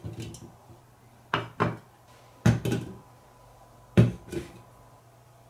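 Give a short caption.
Aluminium drink cans and wooden boards and blocks being set down on a table and on each other.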